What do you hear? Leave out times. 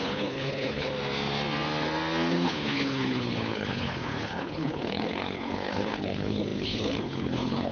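Yamaha WR450F's 450 cc single-cylinder four-stroke engine revving up and down over and over as the motorcycle accelerates and brakes through tight turns.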